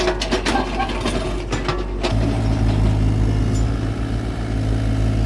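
Bobcat mini excavator at work: for about the first two seconds its steel bucket scrapes and clatters through broken rock and dirt, then the scraping stops and the engine runs on steadily, its hum growing louder.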